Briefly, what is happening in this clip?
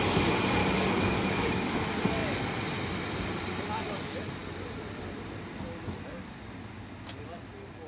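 A vehicle passing by.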